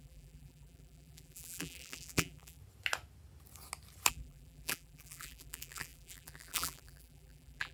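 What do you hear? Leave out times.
Soft pink clay and slime being squeezed and pulled apart by hand, giving scattered sharp sticky pops and crackles with quiet gaps between.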